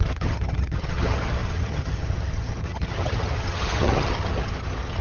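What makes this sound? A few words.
waves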